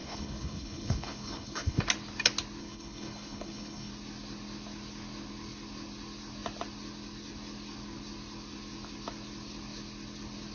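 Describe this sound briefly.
Small handling sounds of cutting polymer clay with a metal cutter and craft knife on an acrylic tile.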